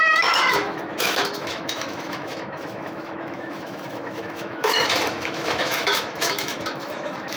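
Dishes being washed by hand in a stainless steel bowl: a sponge scrubbing, and dishes and cutlery clinking against the steel, with a louder clatter about four and a half seconds in. A short high wavering cry or voice sounds at the very start.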